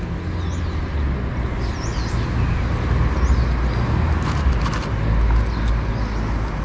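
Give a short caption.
A cat chewing raw minced meat close up.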